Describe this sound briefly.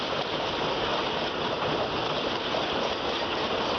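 A State Railway of Thailand diesel locomotive hauling a train of oil tank wagons approaches and passes.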